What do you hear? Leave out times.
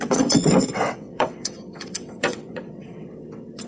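Hammer striking a Torx T30 bit to drive it into a bolt head whose flats are stripped, so that the bolt can be unscrewed: sharp metallic blows with a high ring.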